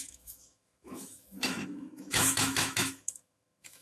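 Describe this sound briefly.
Drained soaked rice being tipped and scraped from a container into an aluminium pot of boiling water, with scattered clicks and clinks of the container against the pot. There are three louder runs of rapid clatter.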